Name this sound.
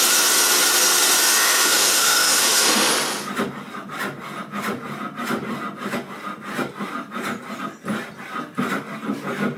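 table saw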